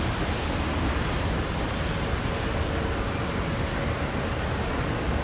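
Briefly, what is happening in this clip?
Steady hiss of light rain falling, an even wash of noise with no distinct events.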